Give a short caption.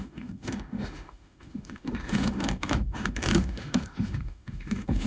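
Fillet knife cutting down a rainbow trout's side with the blade held against the backbone, scraping over the spine and rib bones. The sound is quiet, irregular scraping and ticking, with the fish being handled on the cutting board.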